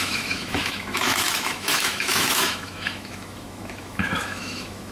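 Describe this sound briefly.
A metal fork scraping and clinking on a china plate while fried eggs are cut and eaten.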